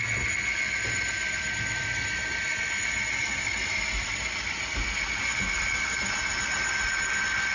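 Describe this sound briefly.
N scale model freight train rolling along the track.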